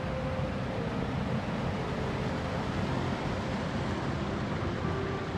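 Creek water rushing steadily over rocks and a small cascade below a road culvert.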